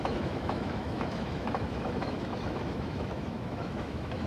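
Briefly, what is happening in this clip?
Narrow-gauge freight cars rolling past, their wheels clicking rapidly and evenly over the rail joints.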